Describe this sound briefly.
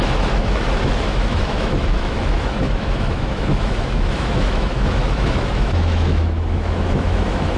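Heavy rain pelting a moving car's roof and windshield, heard from inside the cabin over a steady low road rumble.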